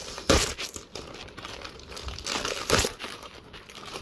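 Plastic Oreo cookie-pack wrapper being torn open and crinkled by hand. There are two louder tears, about half a second in and around three seconds in.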